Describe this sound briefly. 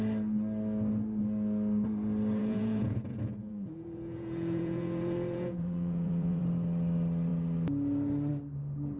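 Honda Accord's 1.5-litre turbocharged four-cylinder heard from inside the cabin, pulling hard at high revs.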